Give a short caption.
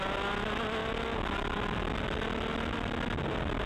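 TM KZ10C 125cc two-stroke shifter kart engine running hard on track, loud and close. Its pitch sags and climbs again several times as it brakes into and drives out of corners.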